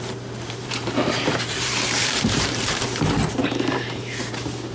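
Plastic packing material and packaging crinkling and rustling in a cardboard shipping box as a boxed action figure is lifted out, with a couple of soft thumps near the middle.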